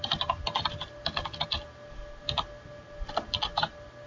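Computer keyboard typing: several quick runs of keystrokes separated by short pauses, over a faint steady hum.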